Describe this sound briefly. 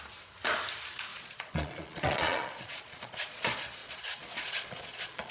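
Dough being kneaded by hand in a stainless steel bowl: an irregular run of thumps, knocks and rattles from the dough and the metal bowl, with a few louder knocks.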